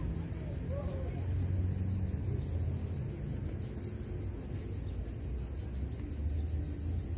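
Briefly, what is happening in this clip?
Insects trilling in a steady, rapidly pulsing, high-pitched chorus that never breaks, over a low background rumble.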